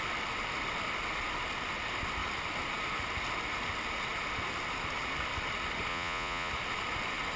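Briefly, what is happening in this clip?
Steady rushing of a shallow mountain river running over rocks and small cascades.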